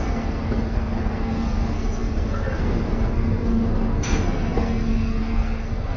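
NOHAB MY diesel locomotive running steadily with a low rumble and constant hum while it shunts a freight train over the harbour rails. Two short, sharp metallic clanks come through, one just after the start and one about four seconds in.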